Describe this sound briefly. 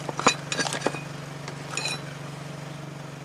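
Steel ball-joint press adapter cups clinking against each other as they are handled and tried for fit.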